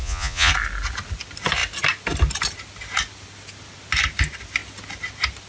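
Small side screw and Allen key being handled and driven into an airsoft SCAR-L's upper receiver: faint, irregular small clicks and ticks, clustering about two and four seconds in.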